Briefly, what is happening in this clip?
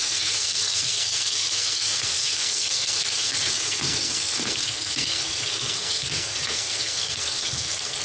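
Garlic sizzling steadily in hot oil in a pan, with scattered small crackles, frying until it turns golden.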